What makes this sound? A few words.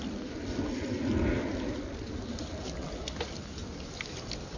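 wind noise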